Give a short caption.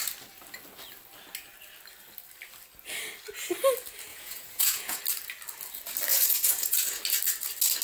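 Crisp cracking and crunching of hollow fuchka (pani puri) shells as they are poked open with the fingers and eaten, with light taps on the plates.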